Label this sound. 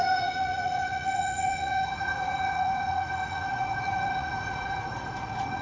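siren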